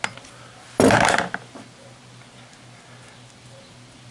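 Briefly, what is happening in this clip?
Steel cap bolts and a wrench clinking as they are handled and set down on the bench while the differential's carrier bearing caps are unbolted.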